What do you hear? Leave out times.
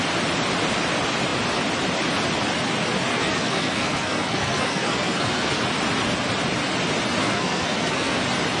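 Large multi-tiered waterfall rushing steadily over rock, an even, unbroken roar of falling water.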